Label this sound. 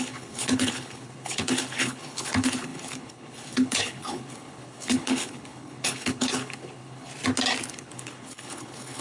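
slime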